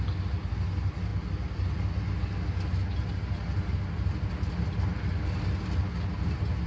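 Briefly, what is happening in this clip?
1979 Chevy C10 pickup's engine running with road noise, heard from inside the cab while driving: a steady low rumble with no revving. The engine is still cold.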